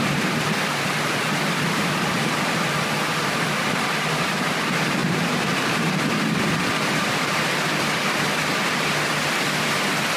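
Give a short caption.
Heavy rain pouring onto a corrugated metal shed roof and streaming off its edges, a dense, steady hiss.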